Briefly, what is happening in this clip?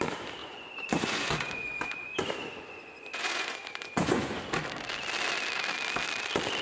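Professional fireworks display.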